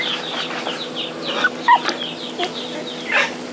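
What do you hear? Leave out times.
Young puppies whimpering and yelping in short high cries, crying for their absent mother.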